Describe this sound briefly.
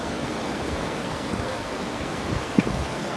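Steady rush of floodwater flowing through a flooded street.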